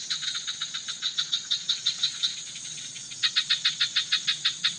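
Night chorus: a steady high-pitched insect trill under a rapid train of chirps, about six or seven a second, which grow louder for a stretch past the middle.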